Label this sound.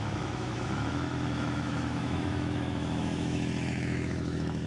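car engine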